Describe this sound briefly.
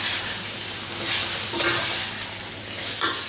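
Rice vermicelli stir-frying in a steel wok: steady sizzling, with the metal wok spatula and ladle scraping and knocking against the wok several times as the noodles are tossed.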